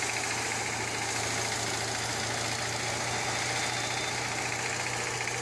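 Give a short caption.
Engine-driven paddy thresher running steadily: a small engine drives the threshing drum as bundles of rice stalks are fed in and the grain is stripped off, with a constant low hum.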